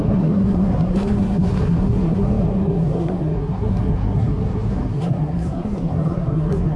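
Diesel engine of a Mercedes-Benz Citaro O 530 G articulated bus running steadily, heard from inside the passenger compartment as a low hum with several steady tones above it.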